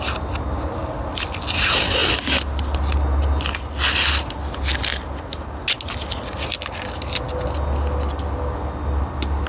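Close-up scraping and crackling handling noises in short bursts, with a few sharp clicks, over a steady low rumble.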